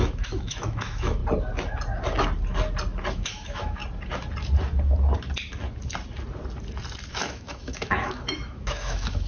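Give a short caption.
Close-miked chewing and crunching of fried quail, a dense run of quick crackling clicks and wet mouth sounds.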